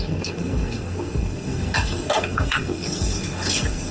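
Butter sizzling softly in a stainless-steel kadai while a metal spatula stirs it, scraping and knocking against the pan several times in quick succession about halfway through and once more near the end.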